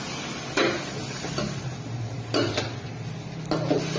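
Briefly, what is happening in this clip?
Stir-frying water spinach in a wok.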